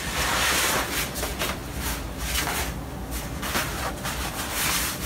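Soft, uneven rustling and scuffing of a cloth belt bag being handled and opened.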